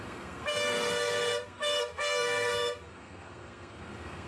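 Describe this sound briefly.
Inside a KSRTC bus on a hill road: a steady drone of the bus's engine and road noise.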